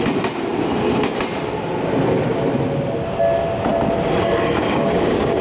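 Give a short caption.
Electric commuter trains on the Tokyu Ikegami Line running through the station and getting louder, their wheels clicking over rail joints and points.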